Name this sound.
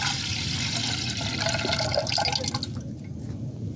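pouring water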